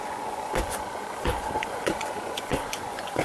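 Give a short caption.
Footsteps climbing rough concrete and stone steps.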